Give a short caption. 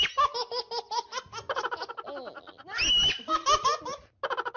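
A small child laughing hard.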